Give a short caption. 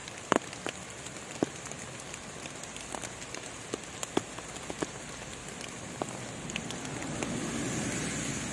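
Rain falling in forest.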